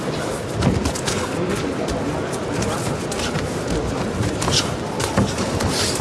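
Live boxing ringside sound: a steady arena crowd hum broken by a handful of sharp knocks from gloved punches and the fighters' footwork on the ring canvas. The loudest knocks come about a second in and again about five seconds in.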